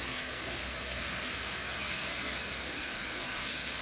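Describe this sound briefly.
Handheld hot-air welding gun blowing while heat-welding TPO roofing membrane: a steady hiss of hot air over a low hum from its blower motor.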